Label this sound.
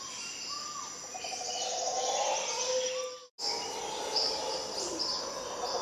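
howler monkey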